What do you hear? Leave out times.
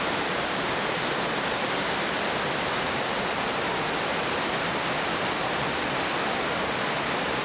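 Rushing water of a rocky mountain stream pouring over small cascades, a loud, steady rush without a break.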